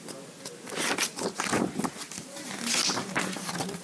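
Pages of a book being handled and turned: several short papery rustles, the loudest about three seconds in.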